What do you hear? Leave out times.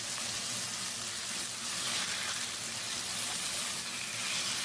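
Slices of calf's liver sizzling in hot oil in a frying pan, with a spatula moving and turning them.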